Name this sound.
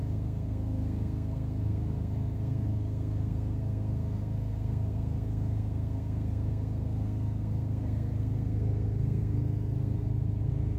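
boat engine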